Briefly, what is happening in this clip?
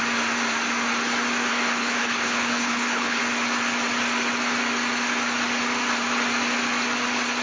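Ninja personal blender running at a steady speed, puréeing green hot peppers, garlic and onion into a hot sauce: an even whir over a steady hum.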